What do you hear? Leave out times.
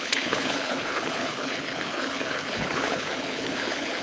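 Mountain bike rolling along a dirt trail: a steady rushing noise of tyres and air.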